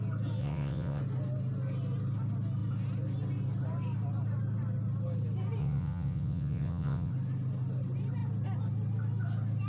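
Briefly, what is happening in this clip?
Miniature park train's engine idling with a steady low drone, while passengers chatter faintly in the background.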